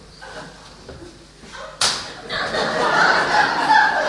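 One sharp crack about two seconds in, followed by a swell of audience noise.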